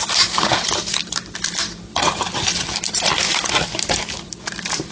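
Foil-wrapped trading-card packs crinkling and rustling as they are pulled out of their cardboard box and set down, with scattered short crackles and light taps.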